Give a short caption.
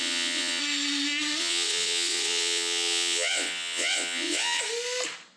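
Small FPV quadcopter's brushless motors spinning up on the bench while the drone is held down by hand, a whine whose pitch rises, holds and falls with the throttle.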